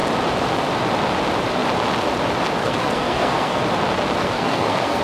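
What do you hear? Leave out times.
A steady, even hiss like static or rain, with no pitch or rhythm.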